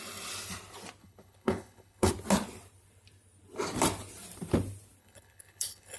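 A pocket knife being worked against a cardboard box to slit its round seal stickers: a soft scraping about half a second in, then several sharp clicks and knocks of the knife and box being handled.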